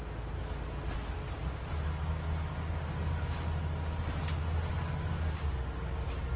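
Scania N94UD East Lancs OmniDekka double-decker bus heard from inside the saloon while under way: the diesel engine and drivetrain drone low and steady. The drone grows fuller about one and a half seconds in, with a few faint clicks and rattles over it.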